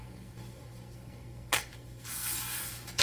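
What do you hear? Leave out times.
Kitchen handling sounds: scattered clicks and knocks as a measuring spoon of peanut butter is set down on a wooden cutting board and the lid goes back on the peanut butter jar.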